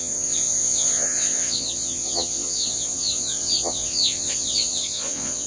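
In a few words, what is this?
rooster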